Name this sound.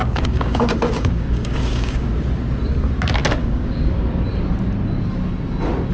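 plastic tray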